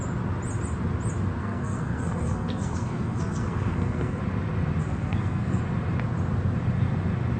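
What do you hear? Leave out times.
A small bird chirping.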